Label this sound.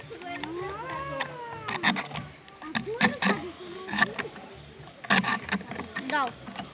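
children's voices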